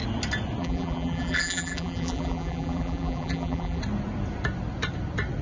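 Sharp metallic clinks and taps of a hand tool and a chain hook against a steel grating manhole cover while the lifting point is cleared of dirt so the lifter's hooks can be hooked in. The clinks are irregular, with a louder cluster about one and a half seconds in.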